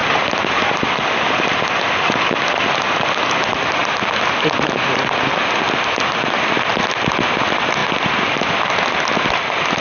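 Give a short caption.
Heavy rain falling steadily, with a dense patter of individual drops striking nearby surfaces.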